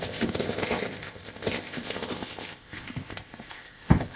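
Water splashing and sloshing in a bucket, with irregular knocks and clatter.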